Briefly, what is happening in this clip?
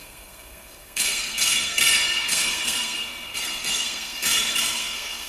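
Magnesium chip-cutting machine shaving an ingot.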